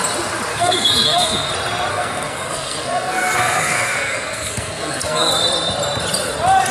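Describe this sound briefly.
Basketball game sounds in a gym.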